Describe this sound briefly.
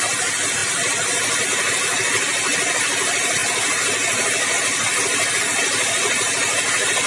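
Band sawmill running as a bengkirai timber beam is fed through it on a rail carriage, the blade cutting the wood with a steady mechanical noise.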